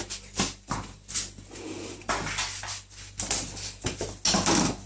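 A cat scuffling and tapping about on a tiled floor in play, in short irregular bursts, the busiest a little past halfway.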